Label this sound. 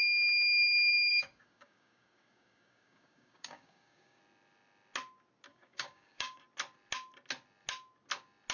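UPS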